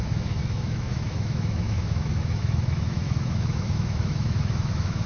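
A steady low rumble with a faint hiss above it, unbroken and even throughout.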